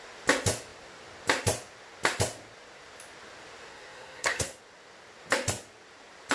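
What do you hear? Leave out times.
Pneumatic brad nailer driving brads into a plywood speaker cabinet.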